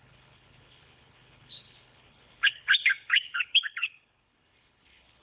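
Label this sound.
bulbul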